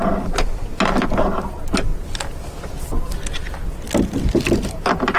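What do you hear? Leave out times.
Ratchet wrench clicking and metal clinking as a 17 mm nut is worked loose on a boat's single-lever engine control. The clicks come irregularly.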